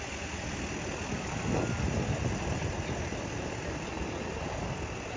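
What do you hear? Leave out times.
City street ambience.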